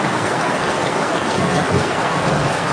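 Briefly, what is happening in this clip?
Steady heavy rainfall, an even hiss of rain without a break. A few brief low thumps rise out of it.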